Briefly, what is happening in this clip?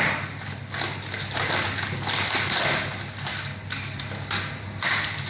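Packaging and stationery handled on a wooden table: paper and plastic rustling, with several sharp taps and knocks as packets of markers and pencils are set down. A steady low hum runs underneath.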